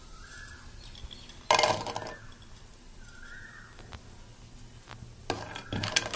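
Cashew nuts clattering into a nonstick pan of melted ghee about two seconds in, then a wooden spatula stirring them against the pan near the end, with light clinks.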